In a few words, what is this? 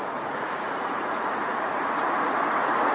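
vehicle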